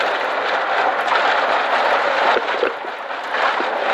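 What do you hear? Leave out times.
Rally car engine with loose gravel rushing under the tyres, heard inside the cabin.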